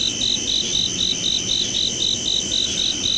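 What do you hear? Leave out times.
Night insect chorus: a loud call pulsing fast and evenly, over steady high-pitched trilling.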